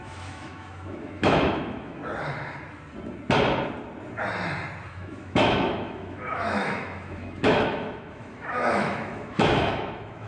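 A 200 kg barbell on bumper plates set down hard on a wooden lifting platform five times, about two seconds apart, one deadlift rep each, with the lifter grunting with effort after each impact.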